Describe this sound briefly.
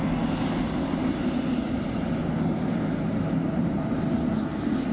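Jet airliner engines running loudly close by, a steady roar with held tones.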